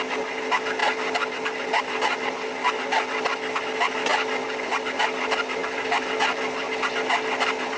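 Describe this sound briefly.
Free hobbing: a triple-start gear hob cutting the teeth of a worm wheel. The machine drive gives a steady hum, under a dense, rapid crackle of the cutting edges taking chips.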